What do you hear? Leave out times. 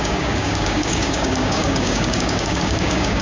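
Computer mouse scroll wheel clicking in quick runs of small ratchet-like ticks.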